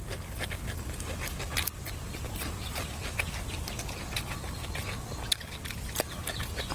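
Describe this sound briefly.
Close-miked eating: a person chewing and crunching crisp food, with many small clicks and crunches over a steady low rumble.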